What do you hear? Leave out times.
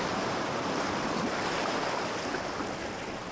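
Ocean waves breaking on a shore.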